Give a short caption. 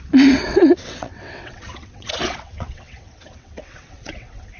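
Golden retriever splashing in shallow water, pawing and sloshing.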